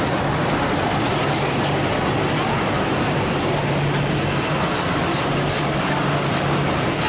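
Steady mechanical din of industrial sewing machines running on a garment factory floor, with a low hum that swells and fades in spurts of about a second.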